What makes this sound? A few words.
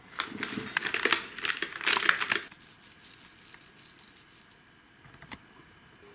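snack packaging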